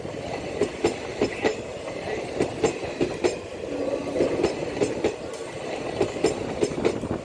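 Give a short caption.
Indian Railways passenger coaches running past close by, their wheels clattering over rail joints in a steady rhythm of loud clicks.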